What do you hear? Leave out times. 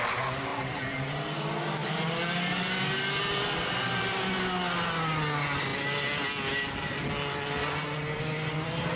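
Racing kart engine running at speed around the circuit, its pitch rising as it accelerates and dropping as it slows for corners, several times over.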